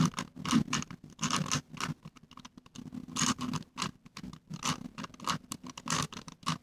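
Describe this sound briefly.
A 3x3 Rubik's cube being turned by hand: quick, irregular runs of plastic clicks and scrapes as its layers are twisted while it is solved.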